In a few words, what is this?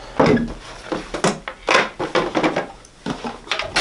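board game box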